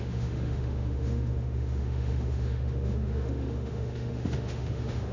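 Steady low machine hum of a computer lab's running equipment, with a few faint short clicks.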